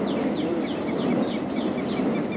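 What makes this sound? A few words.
bird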